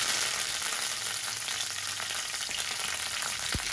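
Fresh curry leaves sizzling and spitting in hot oil with cumin seeds in a frying pan. The sizzle is loudest at the start, just after the leaves go in, and then eases a little into a steady hiss.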